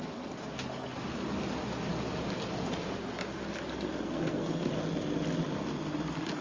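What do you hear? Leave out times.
OO gauge model trains running on sectional track: the steady whir of the locomotives' electric motors, with the wheels clicking over the rail joints.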